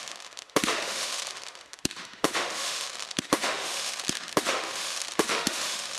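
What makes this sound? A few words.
fireworks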